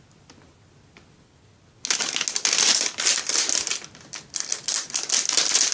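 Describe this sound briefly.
Silver metallized anti-static foil bag crinkling and crackling in the hands as an LED strip reel is taken out of it and the bag is crumpled.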